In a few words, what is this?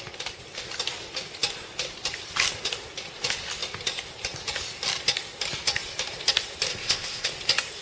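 roller skis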